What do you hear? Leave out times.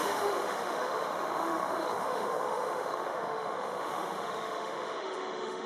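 Model airplane engine running steadily at idle, with a few faint voices in the background.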